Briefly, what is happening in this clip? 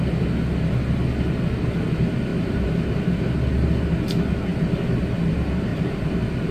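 A steady low mechanical hum with a rumble underneath that swells and fades, and a few faint ticks now and then.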